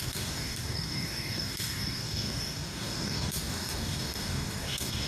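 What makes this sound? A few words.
shuttlecock kick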